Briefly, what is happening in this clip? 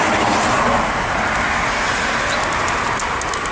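A car passing by.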